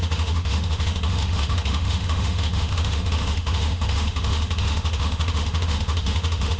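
Small-block Chevy V8 running steadily through Black Widow 'Neighborhater' mufflers: a loud, rattly exhaust note close to open headers.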